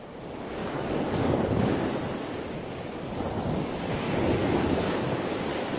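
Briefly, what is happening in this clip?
Ocean surf.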